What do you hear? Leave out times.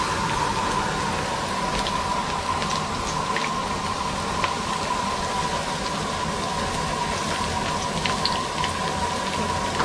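Minced garlic frying in hot oil in a wok: a steady sizzle with small scattered crackles as the garlic turns golden.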